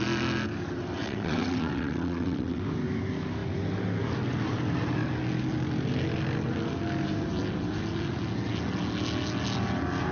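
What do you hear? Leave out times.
Several Ultra4 off-road race car engines revving hard as the cars race over the dirt course, their pitches rising and falling over one another as they accelerate, ease off and pass.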